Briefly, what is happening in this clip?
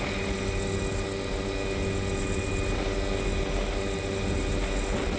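Helicopter in flight with its doors off: steady, loud turbine and rotor noise with wind rushing through the open cabin.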